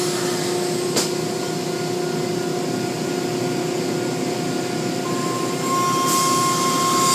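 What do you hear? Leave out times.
Automatic car wash machinery running: a steady motor hum with a few held tones, cloth brush curtains and water spray washing over the car, and several short knocks along the way.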